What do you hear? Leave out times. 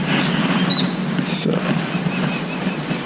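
Thin braided fishing line rasping as it is drawn through the slit felt tip of a black marker to colour it black.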